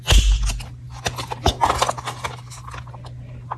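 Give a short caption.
Small stationery items and their packaging being handled and taken out: scattered rustling and light clicks.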